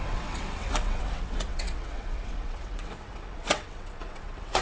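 Clicks and snaps of the printer's plastic housing latches being worked open. A few faint clicks come first, then two sharp ones: one a little before four seconds and the loudest, a quick cluster, near the end. A low steady hum runs underneath.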